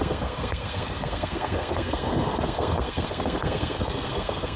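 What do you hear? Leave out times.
Class 43 HST diesel power car running as the train rolls slowly past, with frequent short clicks and knocks scattered over a steady low rumble.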